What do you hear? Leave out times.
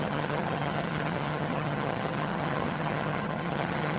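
Helicopter in flight heard from inside the cabin: a loud, steady drone of engine and rotor.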